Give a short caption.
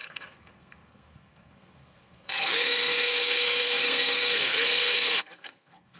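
Milwaukee M12 Fuel 3/8-inch cordless ratchet whirring in bursts as it spins out the 12 mm oil filter housing bolts.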